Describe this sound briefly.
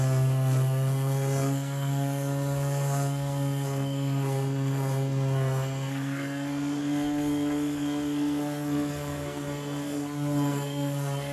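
Corded electric orbital sander running against a plastic car headlight lens, sanding off its hazy yellowed surface. A steady motor hum with rubbing grit noise.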